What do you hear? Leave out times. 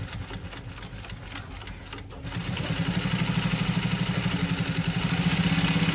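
Consew 206RB-5 industrial walking-foot sewing machine stitching through eight layers of fabric.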